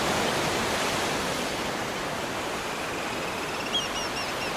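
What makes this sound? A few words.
ocean waves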